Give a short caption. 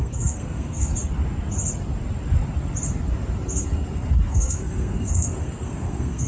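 An insect chirping.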